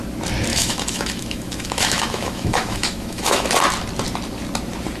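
Foil wrapper of a Bowman Chrome baseball card pack crinkling in the hands as the pack is opened and the cards are slid out, a run of irregular crackles that thins out near the end.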